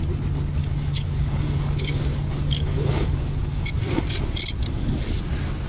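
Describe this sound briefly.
A belt buckle jingling in short metallic clinks as a belt is taken off.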